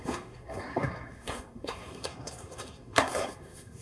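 Cardboard packaging being handled: rustling and light knocks as a box is moved and a paper insert is lifted out, with a sharper clack about three seconds in.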